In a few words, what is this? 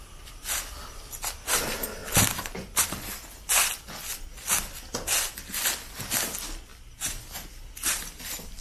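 footsteps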